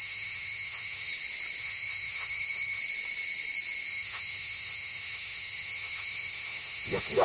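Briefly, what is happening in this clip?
A steady, dense chorus of insects chirring in the grass and trees, unchanging throughout.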